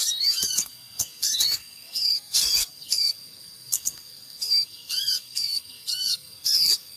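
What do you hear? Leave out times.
Bird-lure recording of brown-throated sunbirds' agitated chattering: quick runs of sharp, high chirps in loud bursts with short gaps between, over a steady high-pitched tone.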